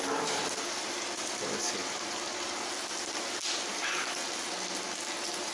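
Cuttlefish strips and onion sizzling faintly in oil in a pan: a steady frying hiss, with a few short clicks.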